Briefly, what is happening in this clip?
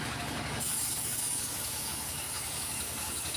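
Sawmill's engine running steadily at idle, a fast even chugging, while no log is being cut.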